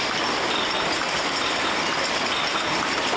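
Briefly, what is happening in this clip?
Rows of flywheel mechanical punch presses stamping metal cups at once: a loud, dense, steady clatter of many rapid overlapping strikes.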